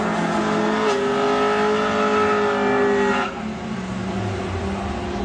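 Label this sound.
car engine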